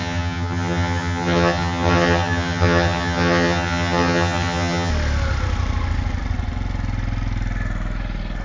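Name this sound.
scooter engine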